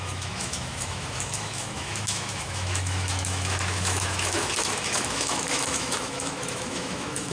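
Hoofbeats of a paint horse moving at a slow gait on soft dirt arena footing, as irregular soft clicks and thuds.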